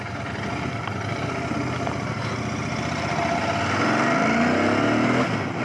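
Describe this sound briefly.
Royal Enfield Continental GT 650's 648 cc parallel-twin engine running as the bike rolls slowly in low gear.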